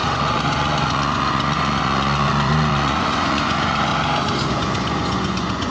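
Ford 4610 tractor's three-cylinder diesel engine running steadily under load while pulling an overloaded trolley. The note shifts slightly about halfway and turns more uneven and pulsing near the end.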